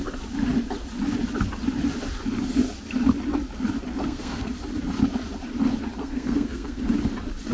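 Horses chewing hay close to the microphone, a steady rhythm of about two to three chews a second, with short crunches and rustles of the dry hay.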